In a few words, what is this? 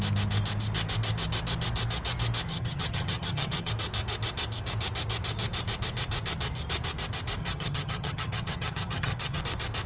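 static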